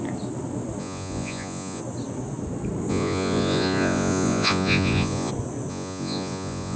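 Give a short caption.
Insects chirring steadily in a high, shrill band.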